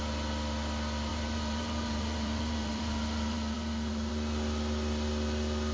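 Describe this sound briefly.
CNC stone-cutting machine running steadily as its water-fed spindle tool grinds a stone worktop: a constant low motor hum with several held steady tones over a hiss.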